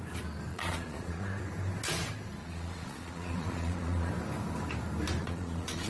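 Plastic snap-fit housing of a JBL portable Bluetooth speaker being pried apart by hand and with a small blade: scattered small clicks and one loud sharp snap about one and a half seconds in. The clips are tightly fitted and hard to release.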